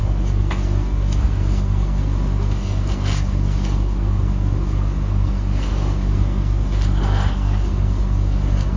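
A steady low hum that pulses evenly, from a machine or appliance running, with a few faint rustles and soft knocks as a person shifts about on a mattress.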